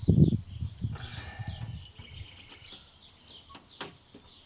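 Birds chirping in the background, with handling noise: a dull bump in the first half second, a crackly rustle about a second in, and a couple of light clicks near the end.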